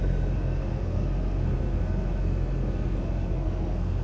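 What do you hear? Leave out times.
Peterbilt 579 semi-truck driving: a steady, loud low engine drone with road noise.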